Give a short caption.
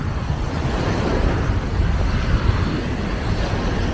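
Seaside ambience: wind buffeting the microphone over a steady wash of surf.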